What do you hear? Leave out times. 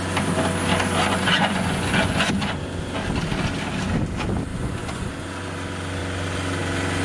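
Bobcat T190 compact track loader's four-cylinder diesel engine running.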